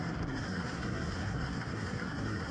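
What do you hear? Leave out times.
Steady rush of wind on the microphone and road noise from a moving motorcycle at cruising speed, with the engine running beneath it.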